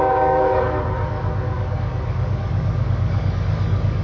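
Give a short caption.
Diesel locomotives of a heavy CSX coal train rumbling low throughout while the horn sounds a chord.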